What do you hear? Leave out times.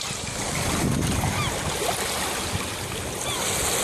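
Small waves lapping and washing at the shoreline, with wind buffeting the microphone.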